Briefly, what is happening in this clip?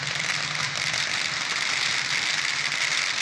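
A string of firecrackers going off, a loud, dense, continuous crackle with no gaps, alongside a Chinese dragon dance.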